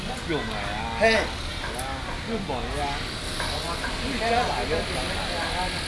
竹東客家戲曲公園, 新竹縣竹東鎮 - Talking voice of the elderly
Talking voice of the elderly, Hakka language, Aboriginal language